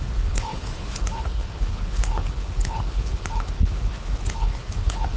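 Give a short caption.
Nokia 3100 keypad tones: about ten short beeps, all at the same pitch, at an uneven pace, each with a faint click as a key is pressed to scroll through the phone's menus.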